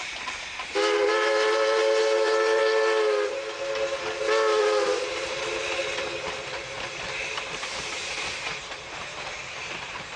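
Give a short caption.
Steam locomotive whistle.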